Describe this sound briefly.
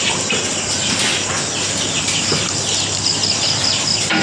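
Dishes and cutlery clinking and knocking now and then.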